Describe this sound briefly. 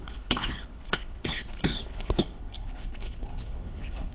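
Forks clicking and scraping on plates, with noodles being slurped and chewed close to the microphone.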